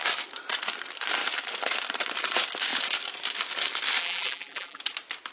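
Thin clear plastic wrapping crinkling and crackling as hands work it off a tablet, dense rapid crackles that die down near the end.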